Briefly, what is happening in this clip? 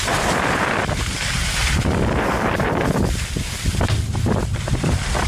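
Wind rushing over an action camera's microphone as the filmer rides a snowboard downhill, with the board scraping over soft snow.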